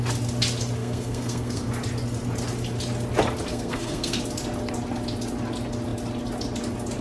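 Water dripping from a leak, many irregular drips and splashes, over a steady low hum.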